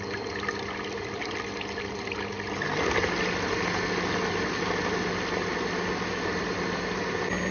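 Electric hand mixer with twin beaters whipping egg whites in a bowl: the motor starts abruptly and runs with a steady hum. About two and a half seconds in it gets louder and slightly higher in pitch.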